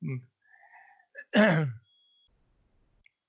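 A person sneezes once: a short voiced catch, a breath drawn in, then a loud burst falling in pitch about a second in.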